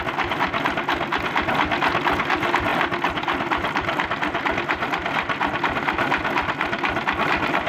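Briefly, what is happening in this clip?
Single-cylinder dompeng diesel engine running at a steady speed with a fast, even clatter.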